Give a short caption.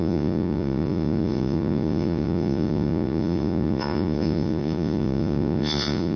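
A steady low hum with several fixed pitches runs throughout. Over it come a few sharp clinks of a glass jar and a fork against a glass tabletop and plate.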